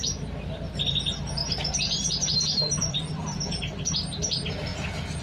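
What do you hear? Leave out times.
European goldfinch nestlings chirping in quick runs of high-pitched calls, the begging calls of chicks in the nest.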